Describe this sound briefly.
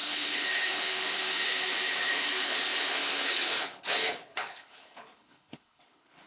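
Cordless drill driving screws through a timber noggin into the ceiling studs.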